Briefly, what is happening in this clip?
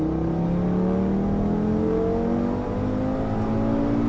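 Audi RS3's turbocharged 2.5-litre five-cylinder engine, fitted with a hybrid turbo, heard inside the cabin on a full-throttle logging pull in third gear from about 2,500 rpm.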